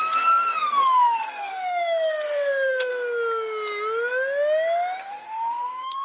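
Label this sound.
ambulance siren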